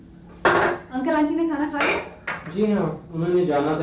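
Dishes and cutlery clinking: two sharp, ringing clinks, one just over half a second in and another at about two seconds, with voices talking between them.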